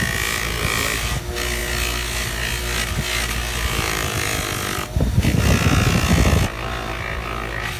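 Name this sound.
honing machine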